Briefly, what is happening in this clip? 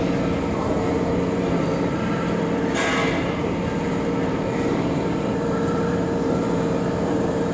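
Heavy lathe running, spinning a large steel drum workpiece: a steady mechanical drone and hum from the drive.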